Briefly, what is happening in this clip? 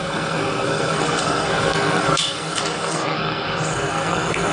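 Chicken with tomatoes and spices frying in a metal pot, a steady sizzle.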